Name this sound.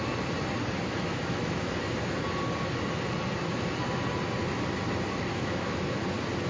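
locomotive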